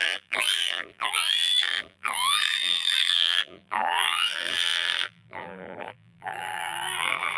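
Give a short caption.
A pig squealing over and over.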